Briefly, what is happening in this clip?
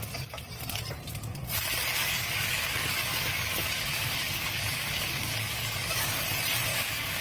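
Metal spatula scraping and clinking in an iron wok as lard melts.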